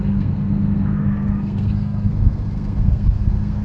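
Steady low hum of a running motor, with a faint short chirp about a second in.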